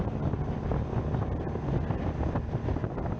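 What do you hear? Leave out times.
SYM Maxsym TL 508 maxi-scooter's parallel-twin engine running under wind rush on a helmet-mounted microphone while riding.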